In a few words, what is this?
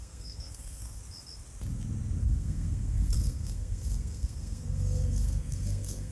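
insect, knife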